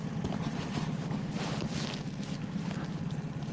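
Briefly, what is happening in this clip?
Small outboard motor running steadily at trolling speed, a constant low hum. A few short clicks and knocks sound over it now and then.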